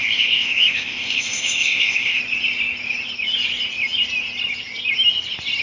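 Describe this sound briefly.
Many birds chirping and chattering at once in a dense, continuous evening pre-roost chorus.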